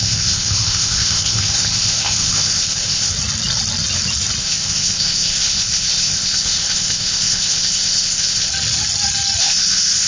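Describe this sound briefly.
Fish fillet frying in hot oil in a cast-iron pan.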